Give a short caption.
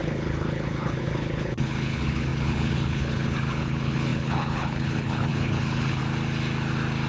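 Small petrol-engine pressure washer running steadily, with the hiss of its water jet spraying metal brake calipers in a plastic crate.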